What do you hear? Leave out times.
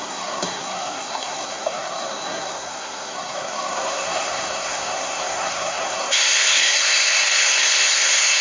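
Siemens myMix 300 W electric hand mixer beating crepe batter in a stainless steel bowl.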